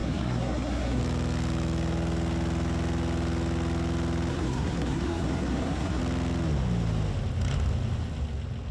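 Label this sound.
airboat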